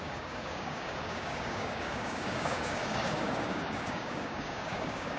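Steady rush of water and wind, swelling a little about halfway through.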